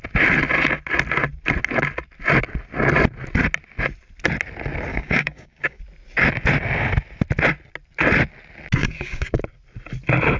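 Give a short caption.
Boots crunching and scraping in soft spring snow, step after step, on an uphill hike. The steps are loud and irregular, with short gaps between them.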